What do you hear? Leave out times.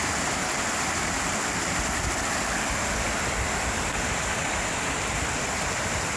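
Mountain stream running steadily over rocks and small cascades.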